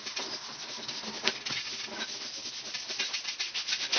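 A cloth rubbing across a tabletop as it is wiped down, with a few short light knocks.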